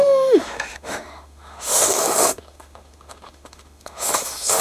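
A short closed-mouth hum, then two loud slurps of noodles, one about two seconds in and a longer one near the end.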